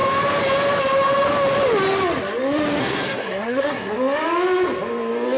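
Formula One car engine held at high, steady revs while the car spins its rear wheels doing donuts. About one and a half seconds in, the revs drop and climb back again several times in quick swoops.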